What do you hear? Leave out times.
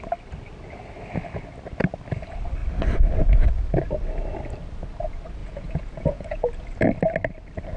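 Muffled underwater water noise picked up by a submerged camera: gurgling and sloshing in irregular rushes, with scattered sharp knocks and clicks.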